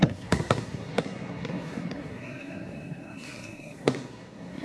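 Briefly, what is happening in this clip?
Fireworks display: aerial shells bursting in an irregular run of sharp bangs, sometimes several close together.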